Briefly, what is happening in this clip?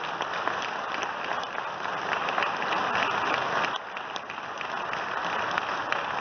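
Audience applauding.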